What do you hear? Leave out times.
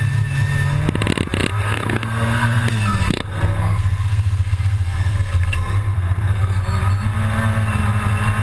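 Supercharged G60 engine of a Mk II Volkswagen Golf GTI race car, heard from inside the cabin at racing speed. Its note rises and falls again and again as it is driven hard through the corners and gears.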